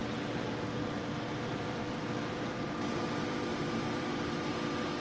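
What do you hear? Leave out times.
Dual-fuel 50-ton bogie hearth forging furnace firing: a loud, steady roar of burners and combustion-air blowers, with a constant hum of several tones.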